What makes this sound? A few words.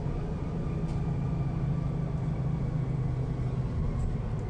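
bus engine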